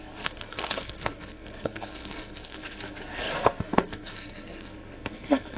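Plastic wrapping crinkling and tearing as a sealed box of baseball cards is unwrapped, with scattered small clicks and taps from handling the box.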